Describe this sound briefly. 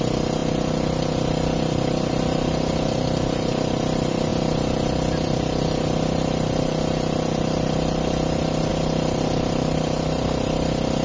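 Small gasoline engine on an outrigger fishing boat idling steadily: a constant, even hum that does not change speed.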